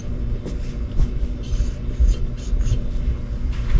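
Light scratchy rubbing with a few faint knocks and clicks as quad parts are handled by hand, over a steady low hum.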